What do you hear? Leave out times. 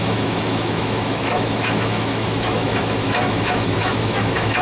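Short metallic clicks and taps at irregular intervals, a dozen or so.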